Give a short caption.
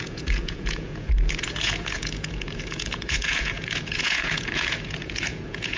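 A sealed trading-card pack's foil wrapper being torn open and crinkled.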